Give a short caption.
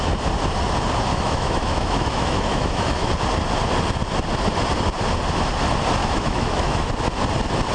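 Motorcycle engine accelerating through the gears.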